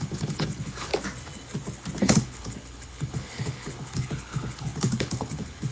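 A series of soft, irregular taps and clicks close to the microphone, several a second, with no steady rhythm.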